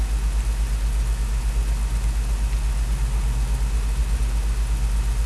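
Steady low hum with a faint hiss, the background noise of the recording setup, unchanged throughout; no other sound stands out.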